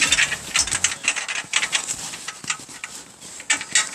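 Irregular metal clicks and knocks of hand tools and loose hardware being handled while bolts and nylon lock nuts are fitted on a sawmill saw head.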